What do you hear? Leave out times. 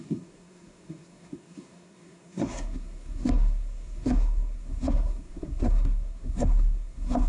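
Chef's knife slicing smoked deer sausage on a wooden cutting board.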